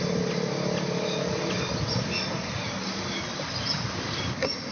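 Open-air ambience: scattered bird chirps over a steady low hum, with a single light click near the end.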